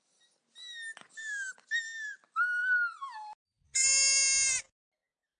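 Newborn puppies whining: four thin, high cries that each slide a little downward, the last one longer and dropping further. Then comes one much louder bleating call, held level for about a second.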